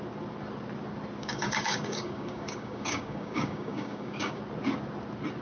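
Crunching of a rye crispbread cracker (knäckebröd) being bitten and chewed: a quick cluster of crisp cracks about one and a half seconds in, then single crunches about every half second.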